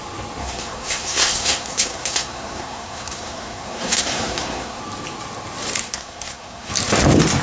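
Scattered rustles and light taps as a cat plays with a feather wand toy on a fabric-covered bed, in short bursts. About seven seconds in comes the loudest sound, a soft thump with rustling.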